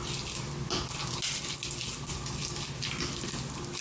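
Spoon stirring mayonnaise into a chopped crab-stick and vegetable salad in a glass bowl: wet, squishy mixing with irregular clicks and scrapes of the spoon against the glass.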